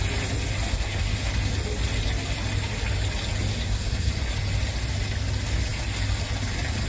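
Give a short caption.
Indoor water feature, a waterfall and stream, running steadily under a low hum.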